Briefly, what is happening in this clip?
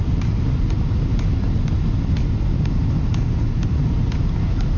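Loud, steady low rumble of a Boeing 777 cabin during the descent: engine and airflow noise heard from inside, at a window seat.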